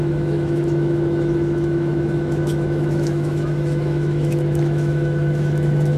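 Boeing 737-800's CFM56-7B jet engines heard from inside the passenger cabin while taxiing: a steady drone with several steady hums over a low rumble.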